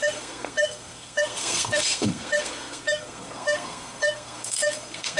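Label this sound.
patient monitor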